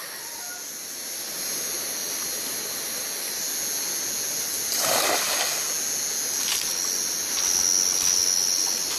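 Steady high-pitched chorus of night insects. A short noise comes a little past halfway, and a faint click about two seconds later.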